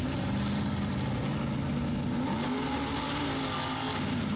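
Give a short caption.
Lifted mud truck's engine running loud and revving hard as it churns through a flooded mud pit, its pitch rising and falling again and again in quick blips.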